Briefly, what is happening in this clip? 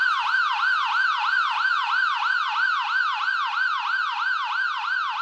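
Police car siren in its fast yelp.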